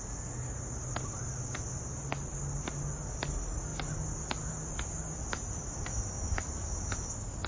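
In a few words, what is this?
cicadas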